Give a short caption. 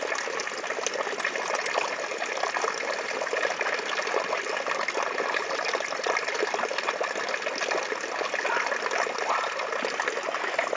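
Water splashing and bubbling steadily in a fish-rearing tank, churned where an inlet pipe and aeration line enter it.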